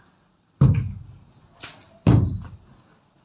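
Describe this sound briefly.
Six heavy blows at a steady pace, one weaker than the rest: a hand tool pounding the brick wall.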